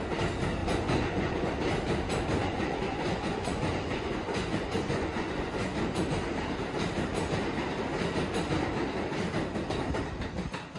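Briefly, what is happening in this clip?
An R188 subway train on the elevated 7 line running past, its wheels clattering over the rail joints.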